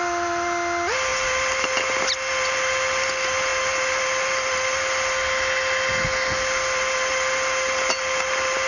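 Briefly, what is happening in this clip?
Kubota compact tractor's diesel engine running hard while its backhoe digs at a stump.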